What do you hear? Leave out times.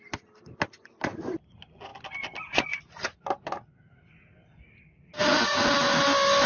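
Light scattered clicks and taps of tools being handled.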